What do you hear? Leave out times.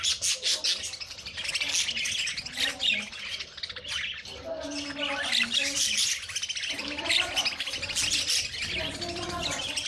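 A cage of budgerigars chirping and chattering: many rapid, overlapping high chirps with bits of lower warbling, going on without a break.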